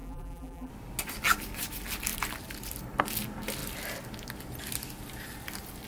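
Plastic cling film crinkling and crackling as a knife slices down through a film-wrapped vegetable terrine on a wooden board. A dense run of crackles starts about a second in and dies away near the end, with two sharper clicks, the loudest about three seconds in.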